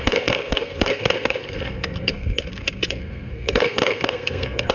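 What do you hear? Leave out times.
A rapid string of pistol shots from two shooters firing at the same time.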